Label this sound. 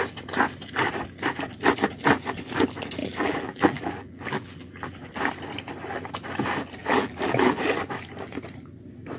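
dog eating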